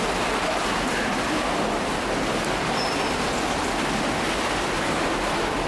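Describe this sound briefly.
Steady rushing and lapping of swimming pool water, an even noise without distinct splashes.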